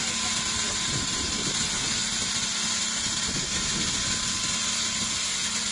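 Multi-blade granite block saw cutting through a granite block with water cooling: a steady hiss with a constant hum underneath.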